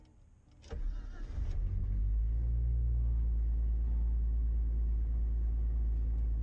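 Jeep Cherokee engine cranked on test after its ignition switches were rewired. It cranks briefly about a second in, catches and runs steadily, and the level drops sharply near the end.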